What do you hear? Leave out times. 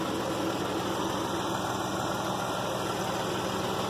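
Case International 495 tractor's diesel engine running steadily.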